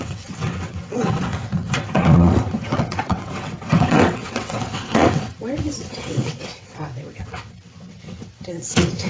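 Cardboard box being worked open with a pointed tool along its seam: scraping and rustling of the cardboard, then two sharp snaps about a second apart as the lid is pulled free.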